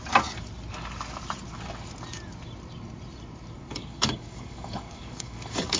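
A few sharp clicks and knocks of a gloved hand handling rubber heater hoses and metal hose clamps in an RV engine compartment, over a steady low rumble. The engine is off.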